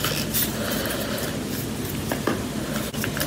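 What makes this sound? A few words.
packaging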